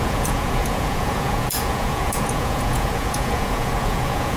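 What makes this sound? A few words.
tweezers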